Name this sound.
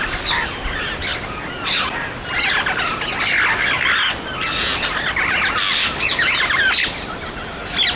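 bird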